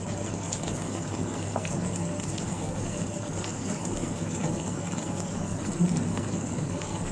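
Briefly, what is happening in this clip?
Chicken korma gravy simmering in a kadai over a gas burner: a steady hiss, with a few soft clicks from a wooden spatula in the pan.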